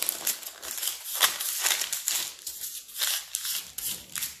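Baking parchment paper crinkling and rustling as it is peeled back off a rolled dough log, in a run of short crackles that thins out near the end.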